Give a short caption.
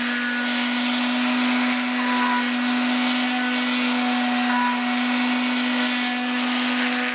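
Small handheld electric sanding tool running steadily with a high motor whine and a gritty hiss as it sands the outboard's lower-unit gearcase.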